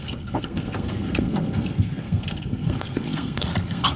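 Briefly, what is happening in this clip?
Sea water slapping against the hull of a small wooden fishing boat, with wind on the microphone and scattered knocks and clicks from the boat.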